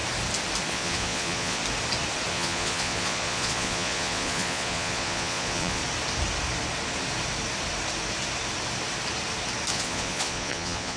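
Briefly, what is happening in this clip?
Rainstorm: rain pouring steadily as a dense, even hiss.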